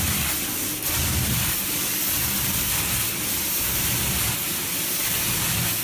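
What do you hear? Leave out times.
Carpet-cleaning extraction machine working through its floor wand, spraying water into the carpet and sucking it back up: a loud, steady hiss of suction, with irregular low rumbles as the wand is pushed and pulled.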